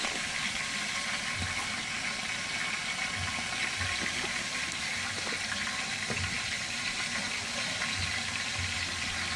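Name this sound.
mortar and pestle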